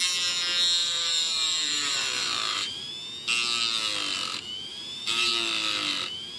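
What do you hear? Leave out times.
Handheld rotary tool with a cut-off wheel cutting into a plywood former.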